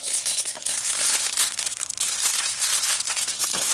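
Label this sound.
aluminium foil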